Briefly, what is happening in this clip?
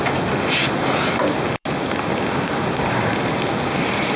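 Kebab burgers sizzling on a portable gas grill under its closed lid: a steady hiss.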